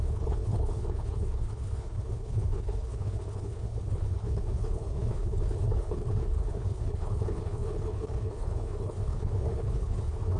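Car driving at road speed: a steady low rumble of tyre and engine noise.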